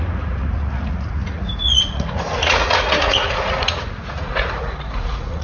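Hydraulic floor jack being pumped by its long handle to raise the rear suspension, with metal clicks, rattles and short squeaks from about two seconds in, over a steady low hum.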